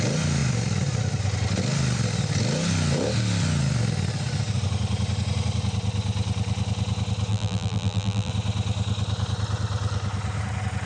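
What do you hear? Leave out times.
2023 Triumph Speedmaster's 1200 cc parallel-twin engine idling through its stock exhaust.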